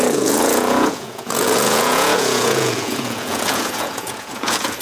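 Formula offroad buggy's engine revving hard up a steep dirt hill climb. It drops out briefly about a second in, then revs again. About three seconds in the engine note fades into scattered knocks and scrapes as the car tumbles over.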